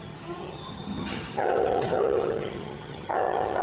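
A dog barking: two pairs of loud barks, the first pair about one and a half seconds in, the second near the end.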